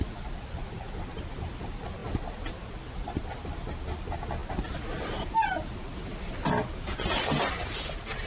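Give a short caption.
Low-level room sound with faint taps of a small brush dabbing paint onto canvas.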